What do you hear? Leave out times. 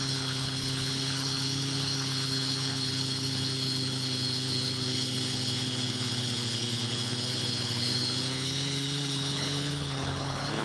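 Quadcopter's electric motors and propellers running steadily, heard from the camera mounted on the drone: a loud low hum with a high whine over it.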